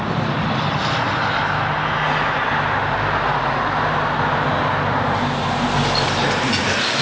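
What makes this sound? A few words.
machinery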